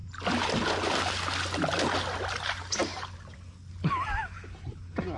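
Hooked tarpon thrashing and splashing at the surface beside a small boat for about three seconds, then a few separate knocks, over a steady low hum.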